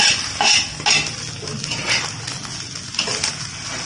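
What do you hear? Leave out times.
Metal spatula scraping and tapping on a hot flat griddle while folding a soft egg omelette, over a faint sizzle.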